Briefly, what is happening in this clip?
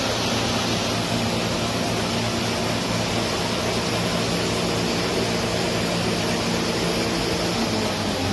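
Electric chaff cutter running under load, chopping green fodder stalks and blowing the chopped pieces out: a steady motor hum under a loud rushing hiss.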